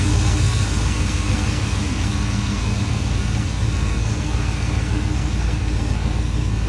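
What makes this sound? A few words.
truck engine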